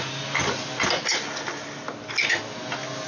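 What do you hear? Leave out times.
Scattered light clicks from the recoil pull-starter of a Chung Yang 29cc two-stroke engine on a 1/5-scale RC truck as the cord is eased out by hand, the engine not yet running. There are about seven clicks, unevenly spaced.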